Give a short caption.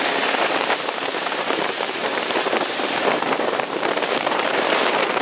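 Boat outboard motor running at a steady speed with a whine, over a rush of water and wind.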